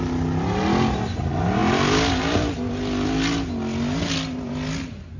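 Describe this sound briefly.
Rock bouncer buggy's engine revving hard in repeated bursts as it climbs a steep dirt and rock hill, dropping back between each one.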